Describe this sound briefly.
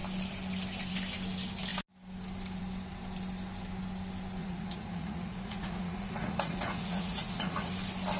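Gas wok burner running with a steady hum, a metal ladle clinking and scraping in a carbon-steel wok, and food sizzling in the hot wok.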